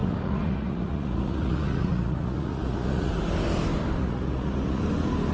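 Steady road-traffic noise with a low rumble, heard while riding a bicycle along the roadside, with motor vehicles passing close by.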